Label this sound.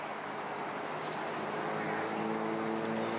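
engine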